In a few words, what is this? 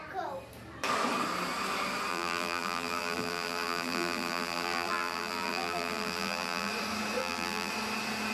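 blender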